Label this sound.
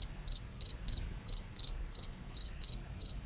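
cricket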